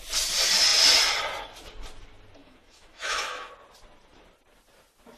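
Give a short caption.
A weightlifter taking a series of loud, forceful breaths while bracing under a heavy loaded barbell for a back squat.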